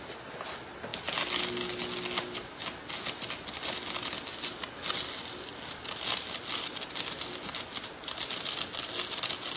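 Electro-pounce pen sparking through pattern paper as it is drawn along the lines: a faint, fast crackle that starts about a second in.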